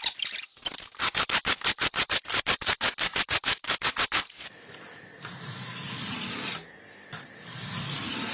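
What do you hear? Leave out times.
Steel kitchen knife blade rubbing across a perforated diamond sharpening plate.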